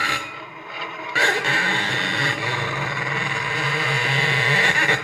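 A bowed string on an invented instrument with a large wooden horn resonator, giving a rough, sustained tone rich in overtones. It drops away briefly about half a second in, then comes back and carries on.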